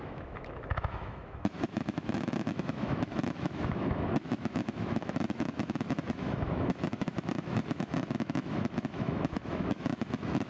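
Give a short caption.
Daytime fireworks.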